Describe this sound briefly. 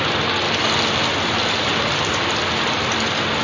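Breadcrumb-coated potato cheese balls deep-frying in hot oil in a kadai, sizzling steadily.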